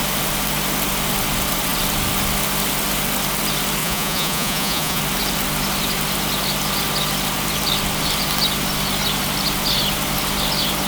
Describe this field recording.
On the center of the small village called Duesme, this is the rural ambiance of a Burgundy small village. In first, the milking parlor with cows, rain is coming (a little storm), sparrows stop singing a little time, but not long !